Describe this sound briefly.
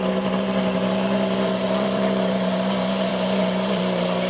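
Ram heavy-duty pickup's turbocharged Cummins straight-six diesel held at high revs under full load while it pulls a weight-transfer sled.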